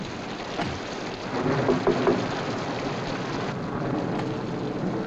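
Heavy rain falling steadily, with three short, sharp sounds in quick succession about two seconds in.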